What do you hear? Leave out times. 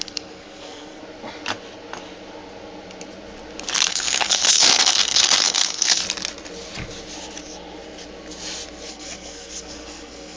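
Foil wrapper of a football trading-card pack crinkling and tearing as it is ripped open by hand.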